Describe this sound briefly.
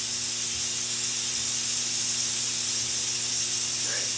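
Tesla coil running, its spark discharge making a steady high hiss over a low electrical hum.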